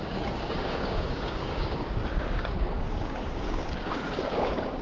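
Sea waves washing against shoreline rocks, with wind rumbling on the microphone.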